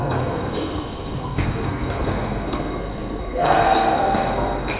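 Badminton rally in a large sports hall: rackets striking the shuttlecock in sharp strokes, with short high squeaks of sneakers on the court floor, in an echoing room.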